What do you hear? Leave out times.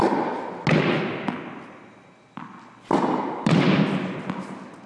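Tennis ball impacts, bounce and racket strike, on a tennis court.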